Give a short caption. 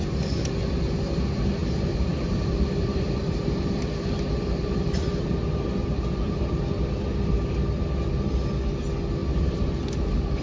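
Airbus A320 cabin noise while taxiing onto the runway: a steady low rumble from the engines at taxi power.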